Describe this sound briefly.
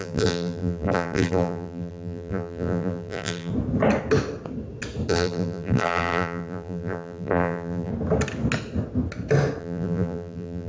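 Hand-held wooden dough roller in a metal frame pushed back and forth over dough on a hard countertop.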